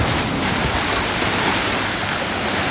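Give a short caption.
Wind buffeting the microphone over choppy, splashing sea water.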